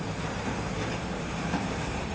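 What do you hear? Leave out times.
Diesel engines of a farm tractor and a backhoe loader running steadily under load as they work close together on a dirt ramp.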